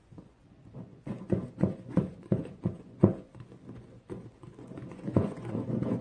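Wire whisk beating egg yolks, sugar and flour for pastry cream in a ceramic bowl, knocking against the bowl about three times a second, starting about a second in.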